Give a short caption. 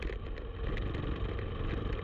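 Honda TRX450 ATV's single-cylinder four-stroke engine running steadily as the quad is ridden along a dirt trail, loud and close to the handlebar-mounted microphone.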